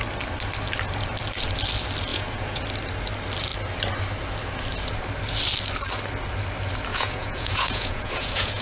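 Crisp leaf lettuce torn apart by hand, then bitten and chewed with a crunch.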